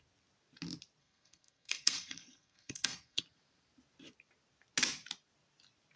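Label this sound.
kitchen shears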